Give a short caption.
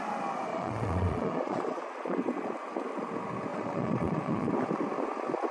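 Digger derrick truck's 6.7L Cummins diesel running to drive the Altec boom's hydraulics as the boom is raised.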